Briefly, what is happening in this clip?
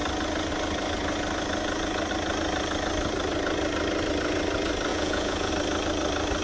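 Chevrolet Winstorm (Captiva) 2.0 VCDi four-cylinder diesel idling steadily with the bonnet open.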